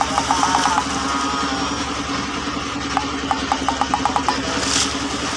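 Fishing boat's engine running steadily at idle, with two short runs of quick high ticks, one near the start and one around the middle.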